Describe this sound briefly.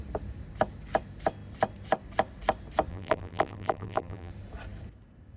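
A low steady rumble.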